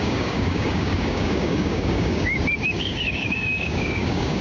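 Surf washing on the beach with wind on the microphone, a steady loud rush. About halfway through, a seabird calls in a quick run of high, whistle-like notes lasting under two seconds.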